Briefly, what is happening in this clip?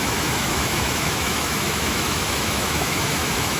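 Mountain stream rushing over rocks in small cascades, a loud steady rushing sound.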